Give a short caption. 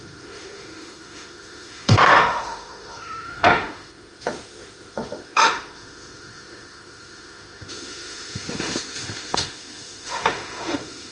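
Glass dish of pancakes clunking and clinking as it is handled and set down on a granite worktop, four loud knocks with smaller clatters between.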